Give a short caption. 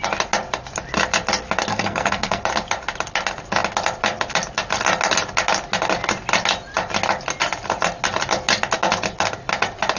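Rainwater dripping from a gutter onto the ground: a rapid, irregular patter of drops, with louder single splats now and then.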